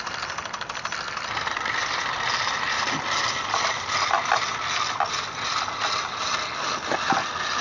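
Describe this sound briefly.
Wilesco live-steam model showman's engine running: its small steam engine and gearing make a rapid, even mechanical ticking.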